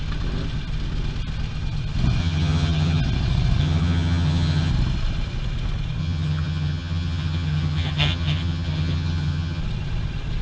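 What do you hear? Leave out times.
Harley-Davidson touring motorcycle's V-twin engine running low and steady as the bike rolls along at low speed, with a few short clicks.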